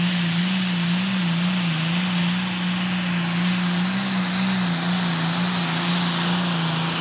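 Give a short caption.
John Deere 4455 limited pro stock pulling tractor's turbocharged diesel engine running flat out under load while it drags the sled.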